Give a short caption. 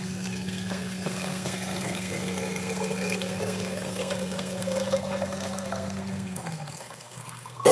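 Milk replacer running from a mixer tank's spout valve into a plastic calf bottle, a steady pouring with a slowly rising tone as the bottle fills.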